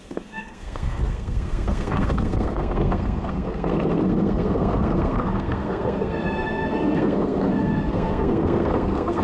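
Mountain bike riding down a rough trail: tyre noise, rattling over the ground and wind on the microphone, louder from about a second in. A steady high-pitched buzz from the bike is heard near the start and comes back later.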